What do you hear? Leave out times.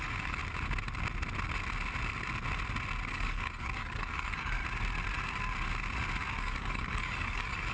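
BMW 135i's turbocharged inline-six running hard at track speed, mixed with heavy wind and road rush over an outside-mounted microphone.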